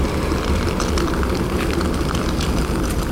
Linz, Österreich - bhf. linz-urfahr
bahnhof linz-urfahr
Linz, Austria, 6 January 2015, 17:15